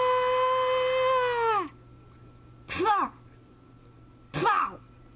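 A person screaming: one long high note held steady for about two seconds, then two short yells that fall in pitch, about a second and a half apart.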